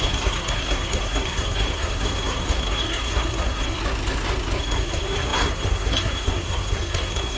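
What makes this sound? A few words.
tractor engine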